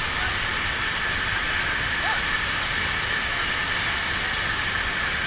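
Whitewater rapids rushing steadily, an even noise of churning river water.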